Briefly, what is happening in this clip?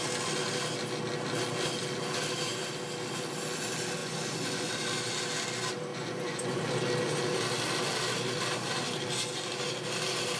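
Band saw cutting through slices of tree stump wood: the blade rasps steadily through the wood over the machine's running hum, and the high cutting noise thins out for a moment a few times.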